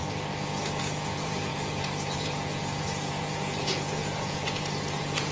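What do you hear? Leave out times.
Aquarium pump running with water bubbling: a steady hum under a wash of bubbling, with scattered small clicks.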